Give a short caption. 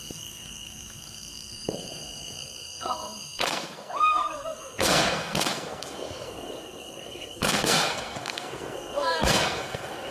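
Consumer aerial fireworks lit on the ground going off: a hiss.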